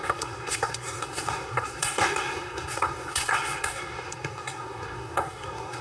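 Table tennis rally: the celluloid ball clicking sharply off the players' bats and the table in an irregular run of hits, a few every second, over a quiet hall background.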